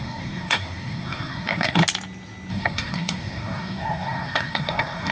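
Plastic clicks and knocks from a toy screwdriver turning a wheel screw on a plastic take-apart toy train, with parts tapping against each other; a louder cluster of clatters comes about two seconds in, then lighter scattered clicks.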